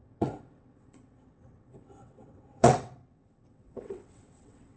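Kitchenware being handled and set down: a light knock about half a second in, a sharp, loud clack near three seconds and a softer knock about a second later.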